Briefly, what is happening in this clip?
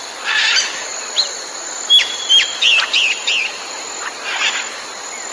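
Several birds calling in a rainforest: scattered whistles, chirps, short trills and falling calls over a steady background hiss.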